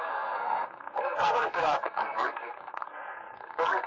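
Voices coming through a CB radio's speaker, narrow-sounding over a bed of static hiss. One noisy transmission cuts off about a second in, and another voice then talks in short phrases.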